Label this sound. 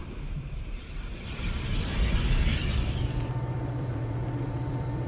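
missile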